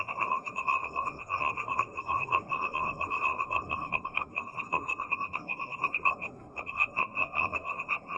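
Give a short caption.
Frogs calling.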